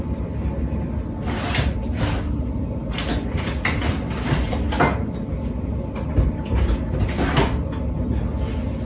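Scattered kitchen handling noises: about half a dozen short knocks and scrapes, spaced a second or so apart, over a low steady hum.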